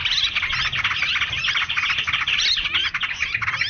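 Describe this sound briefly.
A noisy flock of yellow-vented bulbuls (trucuk) calling all at once, a dense, unbroken chatter of overlapping chirps, played as a lure call for trapping the species.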